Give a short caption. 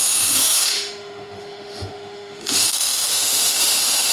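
Handheld cordless drill boring holes through wooden spar stock, the bit guided by a steel drill-jig block.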